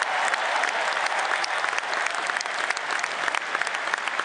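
Large stadium crowd applauding: a dense, steady clatter of many hands, with sharper individual claps standing out.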